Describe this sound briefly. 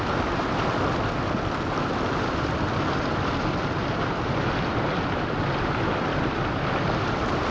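Rushing water of a rocky creek cascade, a steady, unbroken rush of white water.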